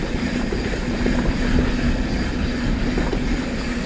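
Santa Cruz 5010 mountain bike rolling along dusty dirt singletrack. The tyres run over the dirt and the bike's parts rattle and click over small bumps, with a steady hum and wind rumble on the camera microphone.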